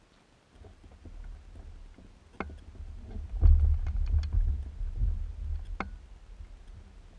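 Uneven low rumble of wind buffeting the microphone, with a few sharp knocks and clicks from the parked microlight trike's frame being handled. The engine is not running.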